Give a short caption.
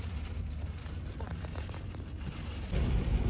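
Thunderstorm rain and wind.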